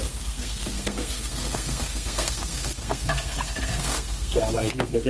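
Lobster sizzling steadily on a grill, with scattered light clicks.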